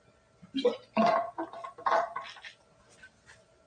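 Water from a metal bottle being swished in the mouth and swallowed to rinse the palate between bourbon tastings, in three or four short gulps between about a half and two and a half seconds in.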